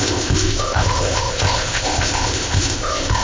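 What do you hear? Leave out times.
Chopped garlic and red onion sizzling in hot oil in a nonstick wok as they are sautéed, with a spatula stirring them and now and then clicking and scraping against the pan.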